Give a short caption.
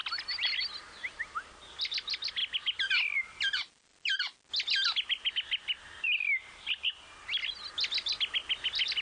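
Songbird singing: loud, repeated phrases of rapid trills and short down-slurred whistles, with brief pauses between them.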